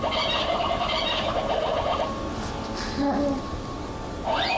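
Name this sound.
baby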